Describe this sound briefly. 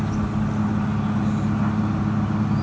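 Steady low drone of an engine running at constant speed, unseen.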